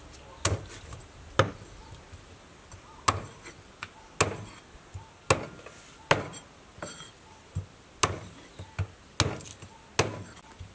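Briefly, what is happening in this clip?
Heavy kitchen knife chopping a whole chicken through the bone on a round wooden chopping board.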